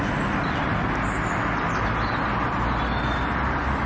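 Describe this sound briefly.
Steady road traffic going round the roundabout.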